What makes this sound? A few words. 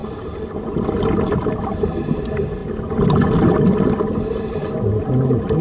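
water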